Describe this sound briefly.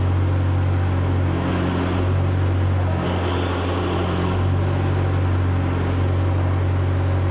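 DSSH-LTI-30 double-shaft shredder, driven by twin 30 kW electric motors, running as it shreds a cardboard bale, with a tractor's diesel engine running alongside. A steady low drone.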